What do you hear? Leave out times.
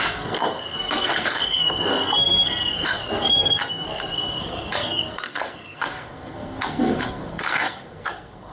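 Steel mason's trowel scraping and tapping as mortar is scooped from a tub and spread on a refractory brick: a run of short scrapes and clicks.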